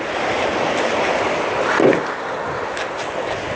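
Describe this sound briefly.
Small waves breaking and washing up a sandy beach.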